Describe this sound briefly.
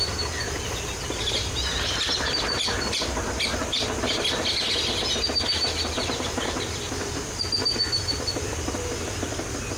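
Distant WDG4 diesel locomotive's low, steady rumble as it hauls a passenger train.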